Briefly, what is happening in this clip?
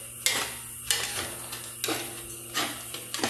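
A small piece of sheet steel is being hand-formed into a rolled edge against the steel pipe of a pipe anvil, clinking and scraping on it in a series of light, irregular clicks, some with a brief metallic ring.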